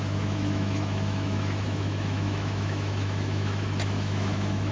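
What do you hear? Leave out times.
Pump humming steadily at an unchanging pitch, with water trickling.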